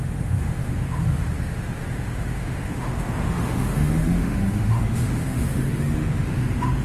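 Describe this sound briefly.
City street traffic: a steady hum of cars passing.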